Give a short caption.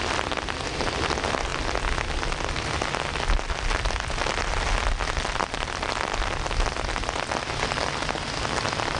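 Steady rain.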